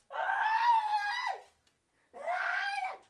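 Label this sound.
scream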